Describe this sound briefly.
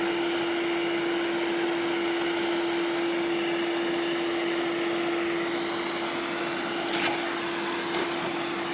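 Compressed-air blast nozzle hissing steadily as it blows old paint layers off a wooden door panel, with one constant tone in the hiss and a few faint knocks.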